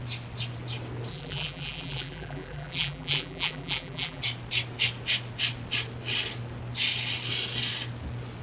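3D-printed injector razor with a Schick blade cutting through lathered stubble in short, quick strokes, about three a second, with a longer stroke about six and a half seconds in: the crisp, scratchy "buttering toast" sound of a blade shaving whiskers.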